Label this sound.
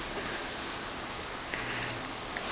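stamping tools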